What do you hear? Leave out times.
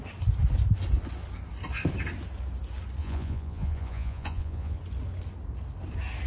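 Compost being dug and scraped out of the bottom hatch of a plastic compost bin with gloved hands and a hand trowel: rustling, scraping and small knocks.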